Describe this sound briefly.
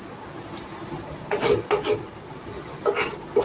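A ladle stirring dal in a clay pot: faint, irregular scrapes and light knocks against the pot's sides.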